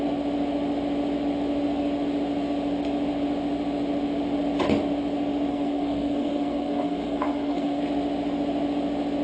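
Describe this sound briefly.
Steady electrical hum from a TIG welding setup while 4130 chromoly steel tube is tack welded.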